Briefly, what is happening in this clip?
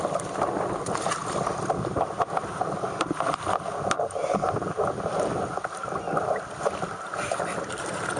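Choppy river water sloshing and splashing around a paddler in the water beside a capsized kayak, with gusty wind buffeting the camera's wet microphone.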